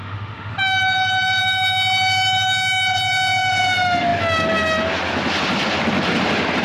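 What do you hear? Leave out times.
A diesel locomotive hauling an express passenger train through a station at speed.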